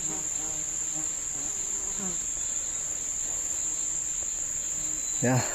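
Crickets chirring in a steady, high-pitched drone. A brief vocal sound cuts in about five and a half seconds in.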